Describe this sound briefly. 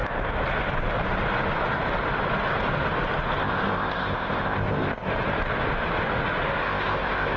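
Steel power-plant structure collapsing after demolition blasts.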